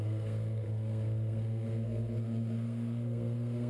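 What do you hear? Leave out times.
In-cabin sound of an IMCA Sport Compact dirt-track race car's four-cylinder engine.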